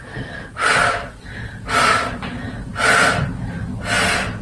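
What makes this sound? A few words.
breathing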